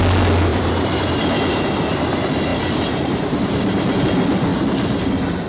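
Passenger train passing at close range: the diesel locomotive's engine hum at first, then the coaches' wheels rushing and clattering over the rails, with a high hiss about four and a half seconds in.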